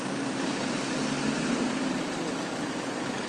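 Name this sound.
truck engine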